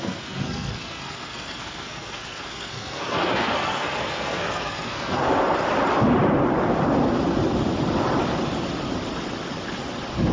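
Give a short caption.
Thunder rolling again and again over steady rain.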